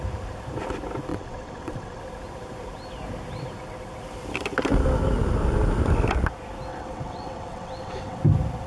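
African elephant browsing in bushes: about halfway through, a stretch of rustling and crackling of about two seconds as branches are pulled and broken, with a sharp snap at its start and another at its end. A short low thump follows, over a faint steady hum.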